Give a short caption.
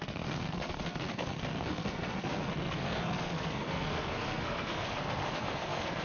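Massed gunfire from a line of soldiers' rifles firing together: a loud, dense stream of overlapping shots with no break.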